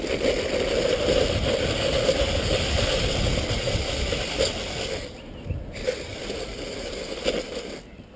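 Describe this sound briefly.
Inline skate wheels rolling fast on asphalt, a steady rushing hiss with a hum, mixed with wind buffeting the microphone.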